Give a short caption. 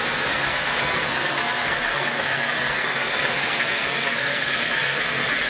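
Horizontal band sawmill running steadily, its blade cutting through an acacia beam with a continuous machine hum and sawing hiss.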